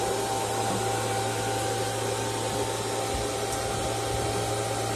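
Steady hiss with a constant low hum from the amateur radio station's equipment, such as cooling fans and receiver noise, with no voice on the air.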